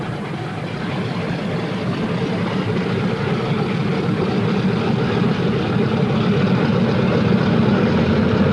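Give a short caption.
Lockheed P-38 Lightning's twin Allison V-12 piston engines running on the ground with propellers turning.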